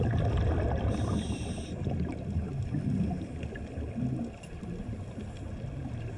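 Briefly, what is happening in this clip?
Underwater sound of a scuba diver breathing through a regulator.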